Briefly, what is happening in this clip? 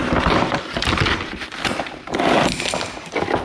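Cardboard gasket-kit box being opened by hand and its contents pulled out: irregular rustling and scraping of cardboard and packaging, with scattered light knocks.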